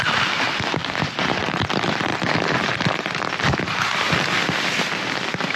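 Heavy rain falling on a tarp, a steady hiss with many sharp, separate drop strikes.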